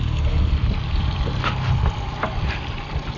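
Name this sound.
boat motor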